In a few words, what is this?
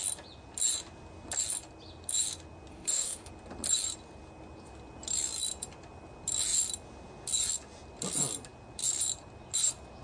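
ratchet wrench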